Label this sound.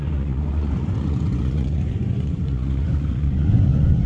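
motorcycle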